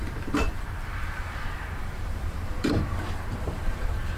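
Two short clicks of a bathroom medicine cabinet door, about two seconds apart, as its doors are opened and shut, over a steady low hum.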